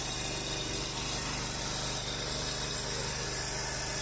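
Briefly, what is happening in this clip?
Ittaly 9 hp power weeder's 177F single-cylinder petrol engine running steadily under load while its rotary tines till the soil.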